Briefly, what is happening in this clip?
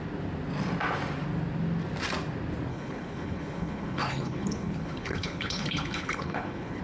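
Raw eggs cracked and dropped into a glass bowl, two sharp taps.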